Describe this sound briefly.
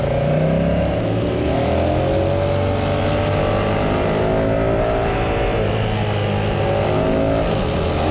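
Onboard sound of a KTM 1290 Super Duke R's V-twin engine ridden hard through mountain bends. Its pitch rises under acceleration and falls off-throttle again and again.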